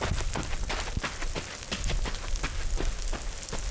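Running footsteps crunching on loose gravel, sharp and irregular at about three steps a second, over a steady low rumble of wind on the microphone.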